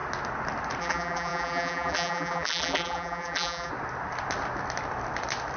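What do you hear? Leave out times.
Wood campfire crackling, with scattered sharp pops of burning wood over a steady rush of flame.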